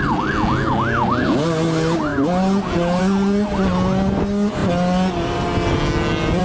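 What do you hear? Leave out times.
Dirt bike engine revving up through the gears, its pitch climbing and dropping at each shift, with a police siren wailing and briefly yelping over it.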